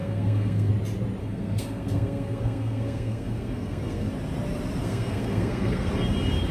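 Steady low hum, with a few faint clicks about a half and one and a half seconds in.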